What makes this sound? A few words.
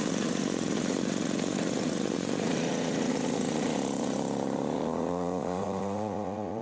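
model airplane engine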